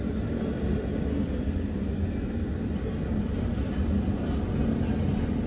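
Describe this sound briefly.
Double-stack intermodal freight cars rolling past: a steady rumble of steel wheels on the rails, swelling a little now and then as the cars go by.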